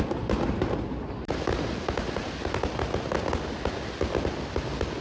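Aerial fireworks bursting in quick succession: a dense run of sharp bangs and crackling pops, several a second.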